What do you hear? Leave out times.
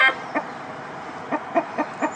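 Chicken cackling in a steady repeating pattern.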